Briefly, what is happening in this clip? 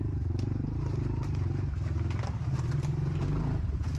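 Honda CRF110F pit bike's small single-cylinder four-stroke engine running steadily while ridden over rough, muddy ground, with scattered sharp clicks and knocks throughout.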